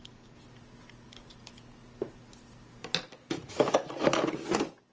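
Small plastic toy pieces being handled: a few faint clicks at first, then a second or so of clattering and rustling starting about three seconds in, over a low steady hum.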